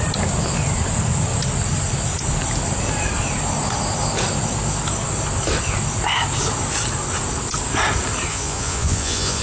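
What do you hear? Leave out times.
A steady high-pitched insect drone, with scattered short clicks and smacks from eating by hand: fingers picking at grilled fish and chewing.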